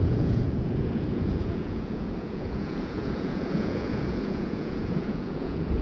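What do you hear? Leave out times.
Sea waves surging and breaking over the rocks of a jetty, with wind buffeting the microphone.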